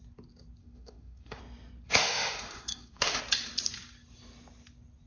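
Heat-treated chert struck with a copper bopper: a sharp stone-on-metal strike about two seconds in as a flake detaches and runs well across the knife's face, then a quick cluster of bright, ringing clinks about a second later.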